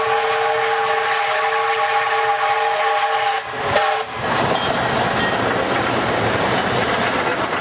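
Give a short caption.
Iowa Interstate QJ 2-10-2 steam locomotive sounding its multi-note whistle in a string of long blasts.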